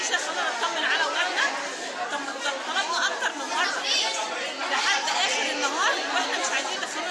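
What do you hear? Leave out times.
A crowd talking over one another, a continuous babble of many voices in a large room.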